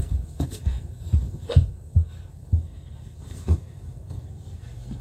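Bare feet thudding up carpeted stairs, about eight irregular dull thumps over the first four seconds.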